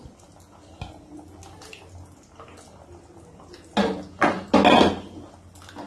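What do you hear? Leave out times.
Wooden spatula stirring fish pieces through a boiling curry in a metal kadai.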